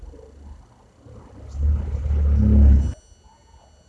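A hand brushing and rubbing against the camera's microphone makes a deep rumbling handling noise. It swells about two seconds in and cuts off suddenly just after three seconds.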